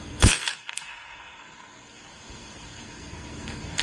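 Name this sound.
rifle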